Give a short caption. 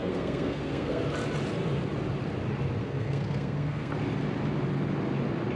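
A steady low hum of outdoor background noise, with a few faint clicks.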